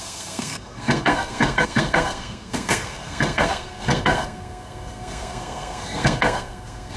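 Wooden boards clacking and knocking together: about a dozen sharp strikes in quick clusters of two to five, with short pauses between.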